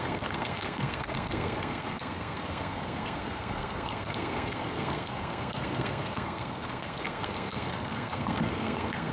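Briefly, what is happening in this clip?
Siberian husky licking and nibbling at scraps of cow bone, its teeth and tongue making scattered small clicks and crunches.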